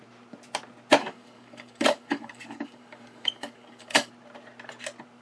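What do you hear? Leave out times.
Slim steel tool clicking, tapping and scraping against a metal latch plate and its rivets as they are pried up from a wooden case.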